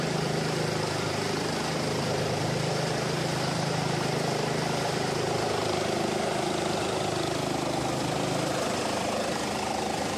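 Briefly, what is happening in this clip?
Tractor-driven three-blade, double-wheel chaff cutter running under load, chopping fodder and blowing the cut chaff out through its delivery pipe in a loud, continuous rush over the low hum of the driving engine.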